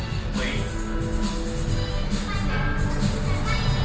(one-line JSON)
{"title": "Zhongzheng District, Keelung - singing", "date": "2012-06-24 14:41:00", "description": "Two girls are singing, Sony PCM D50 + Soundman OKM II", "latitude": "25.15", "longitude": "121.77", "altitude": "12", "timezone": "Asia/Taipei"}